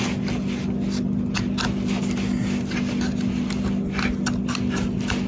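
Light clicks and taps from fingers handling a 12-volt accessory socket and the charger plugged into it, about half a dozen scattered sharp clicks over a steady low hum.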